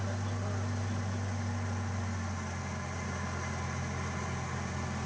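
Engine of a Chance Rides miniature zoo train running steadily as the train rolls along the track; its note changes and drops a little in level about two and a half seconds in.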